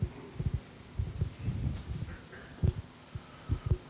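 Microphone handling noise: a string of soft, irregular low thumps and bumps.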